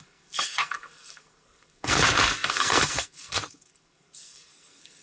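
Granulated sugar poured from a plastic measuring cup into a stainless steel saucepan of cocoa and flour, sliding out in rustling spurts: a short one about half a second in, a louder one lasting about a second around two seconds in, and a brief last one soon after.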